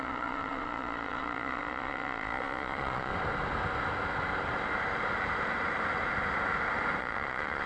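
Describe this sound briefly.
Paramotor trike's engine and pusher propeller running steadily at cruise power in flight, with a constant engine tone and wind noise on the microphone.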